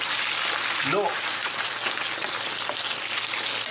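Chicken and asparagus in a cream sauce sizzling and bubbling in a frying pan, stirred with a plastic slotted spatula, with scattered sharp clicks. It is cooking hotter than the low simmer wanted, and the hob is being turned down.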